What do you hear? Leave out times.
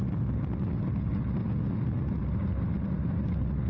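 Longboard wheels rolling on asphalt, heard right beside the wheels: a loud, steady rumble.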